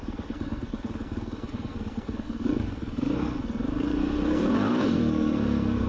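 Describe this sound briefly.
Off-road dirt bike engine running under a rider's varying throttle, its note rising and falling.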